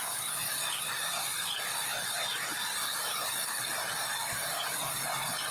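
Large vertical band saw running while a small log is fed through its blade: a steady, even hissing noise with a few faint ticks.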